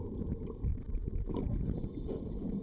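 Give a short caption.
Muffled underwater rumble and gurgling of moving water, heard through a camera held underwater.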